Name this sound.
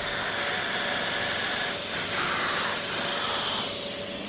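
jigsaw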